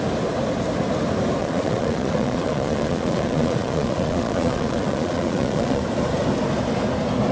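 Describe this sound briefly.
Small waterfall pouring through a rock chute into a pool, a steady rush of water.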